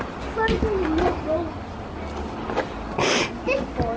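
A toddler's brief wordless vocal sounds, with a sharp click just before them and a short loud rustle about three seconds in.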